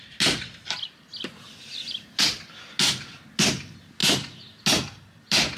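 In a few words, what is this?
hammer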